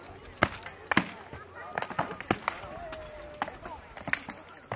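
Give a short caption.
Rattan weapon blows striking a shield and plate armour in armoured combat: a dozen or so sharp strikes in irregular flurries, with murmuring spectator voices behind them.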